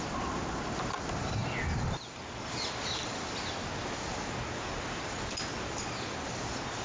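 Steady outdoor background hiss with a few faint, short chirps and two sharp clicks. The low background drops away about two seconds in.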